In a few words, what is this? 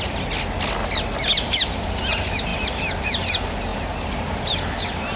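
birds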